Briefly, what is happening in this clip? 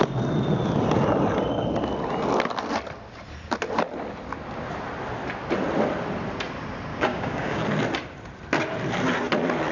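Skateboard wheels rolling on concrete pavement, broken by many sharp clacks of the board popping and landing.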